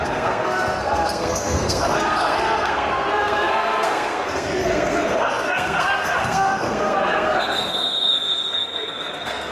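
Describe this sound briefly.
A futsal ball being kicked and bouncing on a hard court floor amid players' shouts in a large sports hall.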